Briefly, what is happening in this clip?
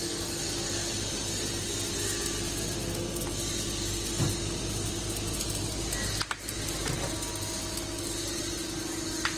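Two-roll rubber mixing mill with an automatic stock blender running, a steady machine hum with a constant tone. Occasional clicks and knocks from the mechanism sound over it.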